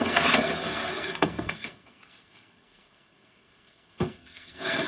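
A small desktop 3D printer being handled and set down on a wooden workbench: rustling handling noise with a click, a quiet moment, then a single sharp knock a little after four seconds in as it lands, followed by a burst of scraping as it is shifted on the bench.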